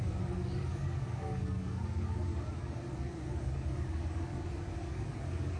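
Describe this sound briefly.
Chatter of passing crowd voices over a steady low rumble.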